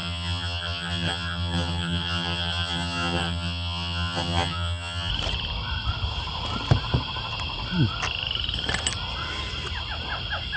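Many short chirping animal calls repeating over a steady high-pitched drone that rises in pitch a few times, with a few brief knocks.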